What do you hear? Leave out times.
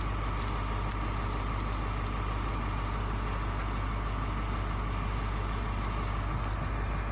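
CrossCountry HST Class 43 power car's MTU diesel engine idling steadily: a constant deep drone with an even hum above it.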